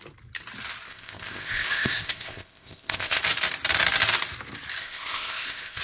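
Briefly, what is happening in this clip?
Plastic candy wrappers crinkling and tearing as they are handled and opened, in irregular bursts with short pauses.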